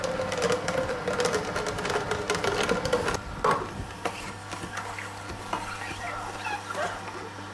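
Horizontal slow juicer running: a steady low motor hum with fine crackling as the auger grinds blended rose hip pulp, the tiny seed particles being crushed, and a sharper knock about three and a half seconds in.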